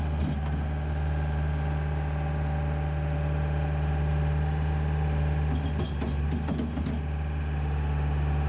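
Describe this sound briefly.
Bobcat 863 skid steer's diesel engine running just after starting.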